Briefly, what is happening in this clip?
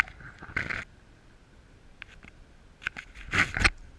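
Scrapes and clicks from the camera rig strapped on a dog's back, rubbing and knocking as the dog shifts and moves off.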